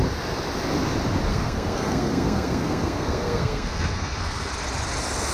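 Rushing white water of a river rapids ride churning around a circular raft, a loud steady rush with wind on the microphone.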